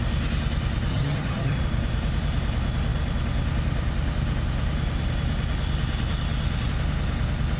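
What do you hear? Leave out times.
Diesel engine of the work plant running steadily at idle with a low, even drone.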